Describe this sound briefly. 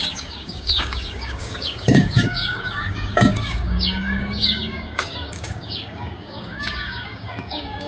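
Small birds chirping faintly throughout, with three sharp knocks.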